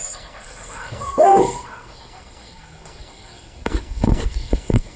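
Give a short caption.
A dog barking in short bursts.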